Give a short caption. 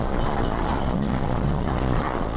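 Automatic mackerel jigging reels hauling in their lines, with frequent irregular clattering knocks as hooks and fish strike the stainless steel chutes, over the steady drone of the fishing boat's Yanmar diesel engine.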